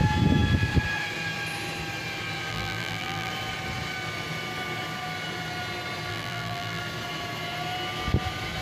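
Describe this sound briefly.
Small high-speed 12 V DC cooling fan running on the bench after repair, giving a loud whine whose pitch sinks slowly and steadily. A few light knocks come from the fan being handled.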